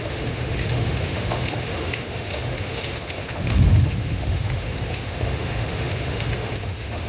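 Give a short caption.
Steady rain falling on a tile roof.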